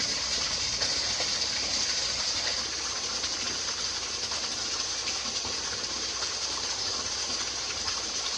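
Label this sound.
pond water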